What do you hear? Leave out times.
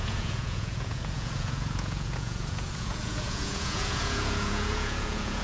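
Road traffic.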